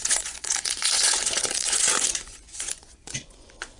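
Shiny foil trading-card pack wrapper being opened by hand, crinkling and tearing, loudest about one to two seconds in, then a few light clicks as the cards are handled.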